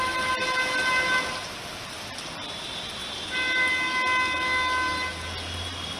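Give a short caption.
Rain and tyres on a wet city street.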